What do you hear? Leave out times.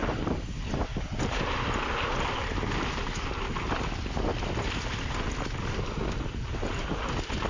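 Wind rushing over the microphone of a camera on a mountain bike descending a dirt trail, mixed with tyre noise on loose dirt and frequent short knocks and rattles from the bike over bumps.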